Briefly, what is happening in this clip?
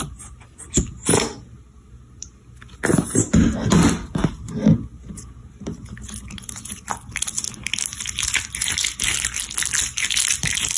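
Glittery putty slime, the clear one softened with hair gel, being squeezed, stretched and poked by hand, making sticky clicks and pops.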